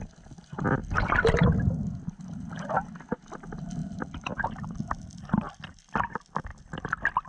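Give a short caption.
Water gurgling and bubbling in irregular bursts, heard underwater through a camera housing.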